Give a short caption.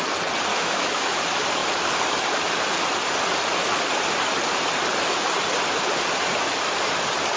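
Running water rushing steadily and evenly, with no pauses or changes.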